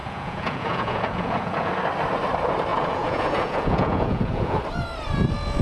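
Ford F-250 pickup with a Boss snow plow running and pushing snow. The sound grows louder, with heavy rumbling in the last couple of seconds and a short falling whine about four and a half seconds in.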